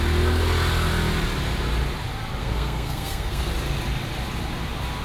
An old woman is selling vegetables, Vegetable vendors, Rainy day, Traffic sound, Binaural recordings, Sony PCM D100+ Soundman OKM II
Luodong Township, Yilan County, Taiwan